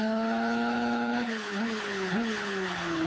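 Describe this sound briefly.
Two-stroke 100cc 2Fast-kitted Minarelli AM6 motard engine running on a roller dyno with a Derbi exhaust fitted. It holds fairly steady revs.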